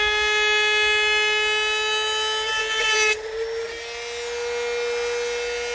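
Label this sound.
router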